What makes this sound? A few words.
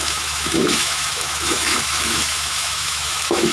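stir-frying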